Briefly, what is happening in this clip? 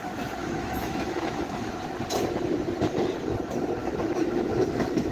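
HÉV suburban electric train running, heard from an open window.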